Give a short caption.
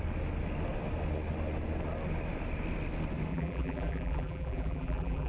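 Two Sikorsky VH-60N presidential helicopters with rotors turning on the ground, giving steady engine and rotor noise over a deep, unchanging hum.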